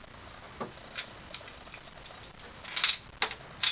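Small clicks and taps of a Yale-style nightlatch's metal latch bolt and wire spring being reseated, turned the other way round, in the lock's plastic case: a few faint clicks, then several sharper ones near the end.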